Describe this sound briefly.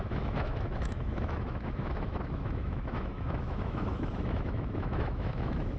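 Wind buffeting the microphone of a camera on a road bike moving at about 25 to 28 mph: a loud, steady rumble that never lets up.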